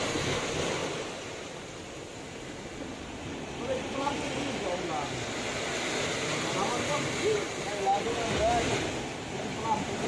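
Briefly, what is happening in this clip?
Sea surf washing onto a sandy beach.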